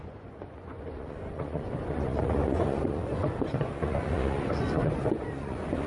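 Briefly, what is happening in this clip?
Fireworks display: aerial shells bursting with sharp bangs, often several in quick succession, over a rumbling wash of noise between them.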